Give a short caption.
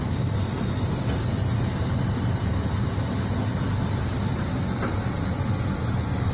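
Fisher & Paykel ED55NZ clothes dryer running: a steady motor hum with the drum turning a load of clothes.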